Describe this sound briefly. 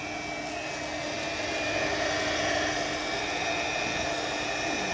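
Electric heat gun running steadily, its fan blowing hot air with a constant hum to soften clear film being stretched over a motorcycle fairing.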